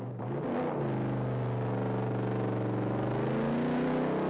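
A loud, steady engine-like drone with a low hum, shifting a little higher in pitch near the end.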